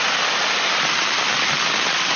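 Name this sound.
rain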